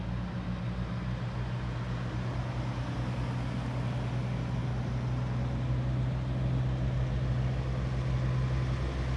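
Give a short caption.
Heavy diesel engines of semi tractors, among them a Kenworth W900, rumbling as they pull slowly past.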